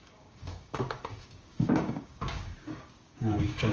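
Kitchen utensils knocking on a stone worktop: a few sharp knocks, the loudest about two seconds in.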